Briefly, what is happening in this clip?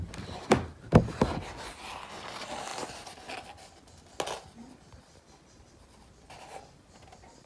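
Pages of a photography book being turned and handled.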